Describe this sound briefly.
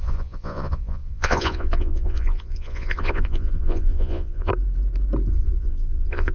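Water heard through an underwater camera: a deep, muffled rumble with scattered sharp clicks and knocks.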